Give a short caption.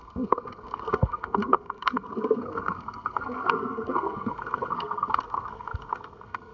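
Muffled water sloshing and gurgling picked up by a camera held underwater, with many scattered clicks and a few dull knocks.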